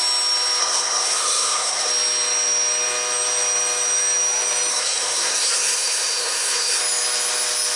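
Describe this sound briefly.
Turbocharger on a wood-fired barrel stove spinning, a high whistling whine that climbs slowly in pitch over a steady rush of air.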